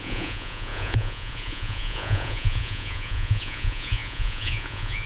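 Outdoor ambience: small birds chirping faintly several times in the second half, over a low uneven rumble with soft thumps, and one sharp click about a second in.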